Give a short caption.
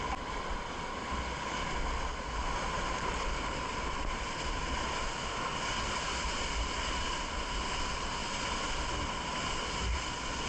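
Big-water whitewater rushing and splashing around a kayak, heard close up through an action camera, with wind buffeting the microphone.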